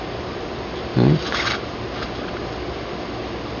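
A man's short murmured hum about a second in, followed by a brief hiss; otherwise only faint room tone.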